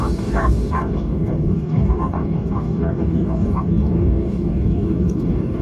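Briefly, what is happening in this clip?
Steady low rumble inside a jet airliner's cabin as it taxis with its engines at idle after landing, with faint voices coming and going over it.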